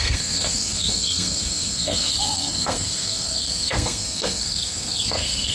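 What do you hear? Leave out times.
Rural outdoor ambience with no speech.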